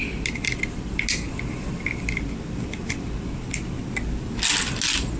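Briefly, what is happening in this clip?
Small Lego-compatible Sembo Block plastic bricks clicking and snapping as they are pressed together and handled. The clicks are sharp and irregular, some single and some in quick runs of several.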